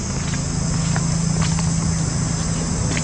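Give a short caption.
A steady insect chorus, high and unbroken.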